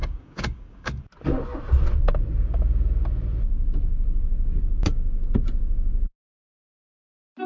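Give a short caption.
Small Suzuki car's door handle and door clicking and knocking shut.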